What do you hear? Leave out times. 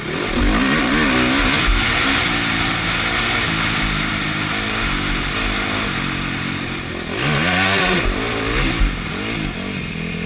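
Single-cylinder four-stroke KTM motocross bike engine run hard on a dirt track, revving up and dropping back again and again with the gear changes and throttle. Wind rushes over the microphone in places, and there are a few sharp knocks over bumps.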